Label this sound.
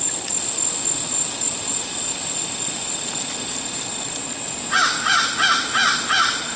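crow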